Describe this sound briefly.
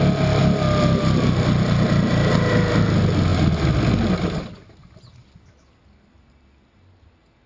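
1964 Evinrude Starflite two-stroke outboard motor running hard in a test barrel, a wavering whine riding over its steady drone.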